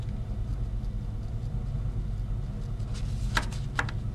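Steady low hum, with the soft scratch of a pen writing on paper and two short clicks near the end.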